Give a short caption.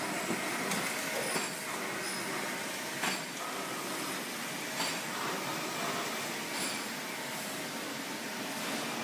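Steady din of metalworking machinery on a factory floor, with short metal clanks and clinks now and then as a lever-operated machine is worked.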